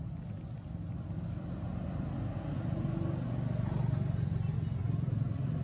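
A motor vehicle's engine running, with a low hum that grows louder over the first few seconds and then holds steady.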